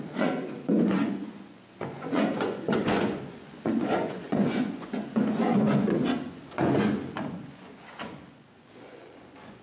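Footsteps on steep wooden stair treads, climbing: irregular wooden thuds about every half second, some of them ringing a little, thinning out about seven and a half seconds in.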